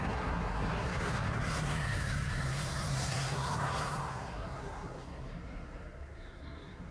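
A car passing close by with a rushing tyre-and-engine sound, loudest about one and a half to three and a half seconds in, then fading away.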